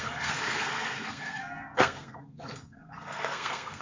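Clothes being scrubbed and wrung by hand in water in a washing machine tub: water sloshing and wet fabric rubbing, with one brief sharper sound about one and a half seconds in.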